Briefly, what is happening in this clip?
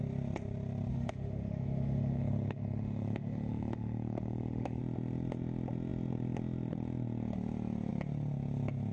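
125 cc pit bike engine running under way, its pitch rising and falling with the throttle and otherwise holding a steady note. Sharp clicks are scattered throughout.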